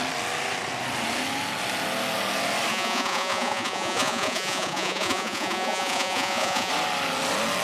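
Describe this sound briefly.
Several figure-8 race cars' engines running hard at once, their overlapping engine notes rising and falling continually as the cars accelerate and lift around the dirt track.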